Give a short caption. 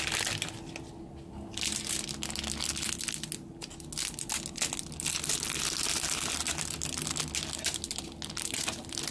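Clear plastic piping bags crinkling and rustling as they are squeezed and handled to push foam beads and foam eggs out into a glass bowl. The crinkling comes in long bouts.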